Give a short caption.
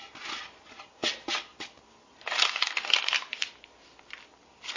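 Unpacking noise: a cardboard box and its foam packing are handled.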